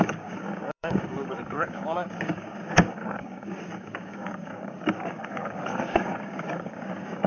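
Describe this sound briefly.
Push-rod cable of a drain inspection camera being hauled back out of the pipe.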